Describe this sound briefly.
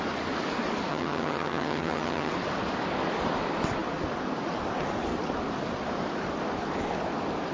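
Shallow river rushing over a rocky bed, a steady rush of water. A few short sharp clicks come through it.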